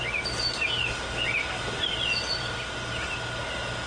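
Birds chirping, short calls that glide up and down, over a low hum that pulses about twice a second.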